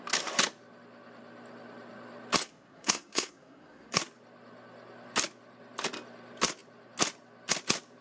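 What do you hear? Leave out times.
Smith Corona Coronet Super 12 electric typewriter typing.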